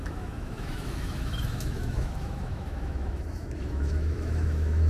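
City street ambience: a motor vehicle's low rumble that grows louder toward the end, with passers-by talking.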